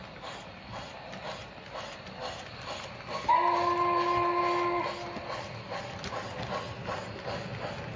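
MTH O gauge model of a B&O Y6b 2-8-8-2 steam locomotive with Proto-Sound 3 running by: rhythmic sampled chuffing from its speaker and wheels on the track. A little past three seconds in, its chime steam whistle sounds once for about a second and a half, several steady notes together.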